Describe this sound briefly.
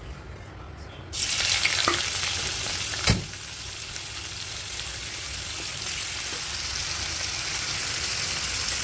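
Salted hilsa fish pieces going into hot oil in a wok.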